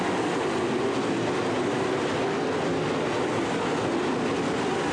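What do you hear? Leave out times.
A field of dirt super late model race cars running at speed around the track, their V8 engines merging into one loud, steady engine noise whose pitch wavers as the cars move through the turns.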